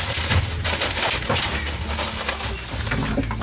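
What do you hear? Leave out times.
Plastic shopping bags rustling and crinkling as groceries are unpacked, in a run of short crackles, over a low steady hum.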